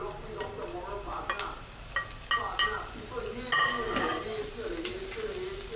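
Smoked catfish tipped into a frying pan of sautéing onion and garlic in oil, sizzling as a wooden spoon stirs and scrapes it through, with scattered knocks against the pan. The loudest sound is a sharp ringing clink about four seconds in.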